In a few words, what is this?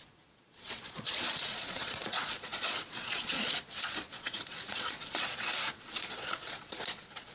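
packaging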